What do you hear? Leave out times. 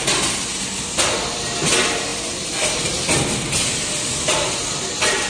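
GZP-150 servo flow-wrap packing machine running.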